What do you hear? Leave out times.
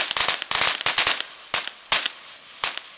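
Ground firework fountains spraying sparks with a steady loud hiss.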